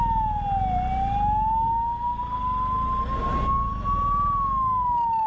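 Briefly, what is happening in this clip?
Ambulance siren wailing.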